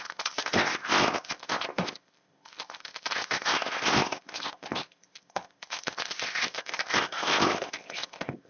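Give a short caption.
Foil trading-card pack wrappers being torn open and crinkled, one pack after another.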